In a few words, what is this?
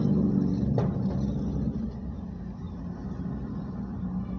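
car interior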